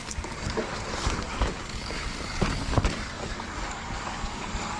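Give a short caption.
Mountain bike ridden over a rough trail: the bike and tyres rattle and knock over bumps, with wind rumbling on the microphone.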